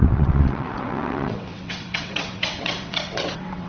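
A dog sniffing in a quick run of about seven short sniffs, over a steady low hum. The sniffing is preceded by a brief low rumble of wind.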